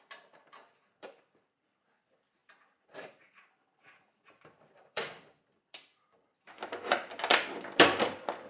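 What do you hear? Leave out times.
Metal clicks and light clanks of carabiners being clipped onto a trolley bracket in a Unistrut ceiling track.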